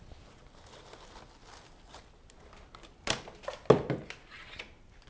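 Leafy lemon leaf stems rustling and crackling as they are handled, with two louder rustles a little past the middle.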